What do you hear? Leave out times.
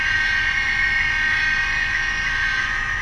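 MRC 1820 DCC sound decoder in an HO-scale Athearn PRR RS-3 model diesel, playing through the model's small speaker.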